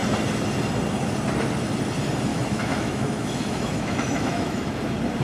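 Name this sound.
steam train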